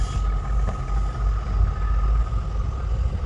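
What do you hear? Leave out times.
A three-engine diesel barge running under way on a test run, a steady low rumble with a thin, steady high whine on top.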